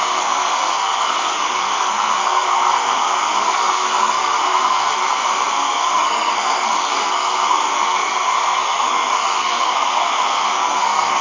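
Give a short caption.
Hair dryer running steadily, blowing hot air, with a faint high whine over the rush of air.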